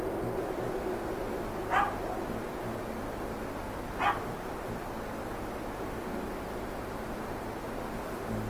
King County, WA, USA - Tolt Dam Flood Siren in Forest
Recorded on porch of my house with Tascam DR-05. This is the weekly test of the Tolt River Flood Warning System. This is a series of speakers setup in the countryside to broadcast a warning if dam breaches. My house is surrounded by old growth cedar forest, so you get a strange reverb from the forest itself.